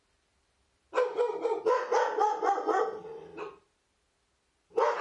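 A large dog barking in a rapid, continuous string for nearly three seconds, then a second shorter burst of barks about a second later.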